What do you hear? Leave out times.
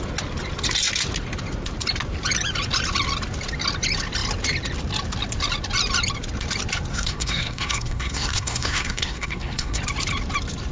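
Close handling of shooting gear.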